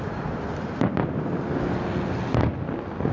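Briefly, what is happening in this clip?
Aerial fireworks display.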